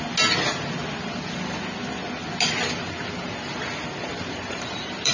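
Spatula knocking against a metal wok while stirring a thick stew: three sharp clacks spaced a couple of seconds apart, each with a short ring.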